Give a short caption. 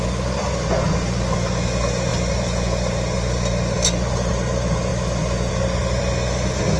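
Caterpillar 320D2 hydraulic excavator's diesel engine running steadily as it swings and digs in limestone.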